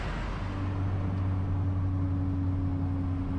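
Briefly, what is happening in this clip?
Truck engine heard from inside the cab as it pulls away and accelerates.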